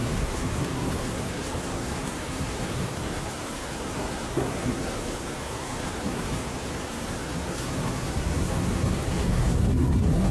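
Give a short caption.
Steady rain with rolling thunder.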